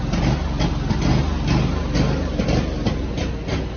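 Scag Tiger Cat II zero-turn mower's engine running unevenly at idle. The rough running is the sign of a weak battery, though it is starting to smooth out here and there.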